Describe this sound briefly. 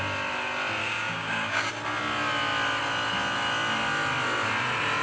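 Handheld electric polisher running steadily, its blue cutting buff loaded with stainless bar rouge pressed against an aluminum truck wheel for heavy cutting.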